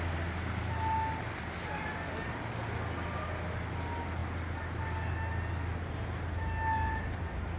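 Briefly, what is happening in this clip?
Steady low drone of an AIDA cruise ship passing close by under way, with scattered distant voices and calls over it.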